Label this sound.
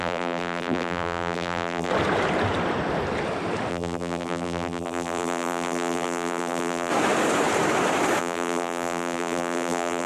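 river rapids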